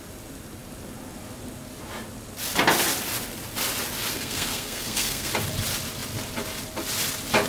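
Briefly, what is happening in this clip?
Raw meat frying in a frying pan on a gas burner.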